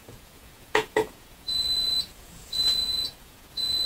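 Two short clicks about a second in as the buttons on an Anycubic wash-and-cure station are pressed, then the station beeps: high, even beeps of about half a second, roughly one a second, three in all. The beeping is a warning that the owner traces to the cover not sitting properly on the unit.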